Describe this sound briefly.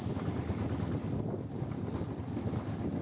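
Steady wind buffeting on the microphone over the low rumble of a moving road vehicle, engine and tyres on the road.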